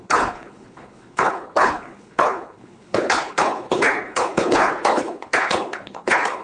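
A small group clapping by hand: a slow clap of a few single claps spaced out at first, which about two and a half seconds in quickens into steady, overlapping clapping.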